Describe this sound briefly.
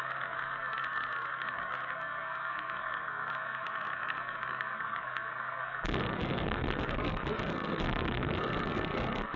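Motorcycle riding at steady road speed, heavy wind buffeting the microphone.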